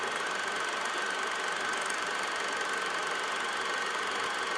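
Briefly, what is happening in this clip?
16mm film projector running: a steady mechanical whir with one constant high whine, unchanging throughout.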